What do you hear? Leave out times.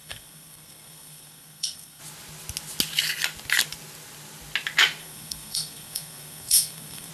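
Scattered sharp clicks and taps of plastic makeup containers and a glitter bottle against a glass baking dish, a few of them louder.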